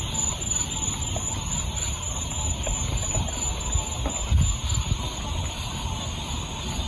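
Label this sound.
rocket launch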